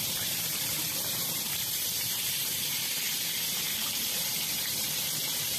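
Chicken pieces deep-frying in a pan of hot oil: a loud, steady sizzle of bubbling oil, while tongs turn and lift the pieces.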